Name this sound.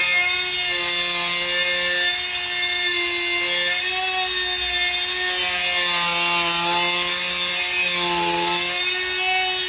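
rotary tool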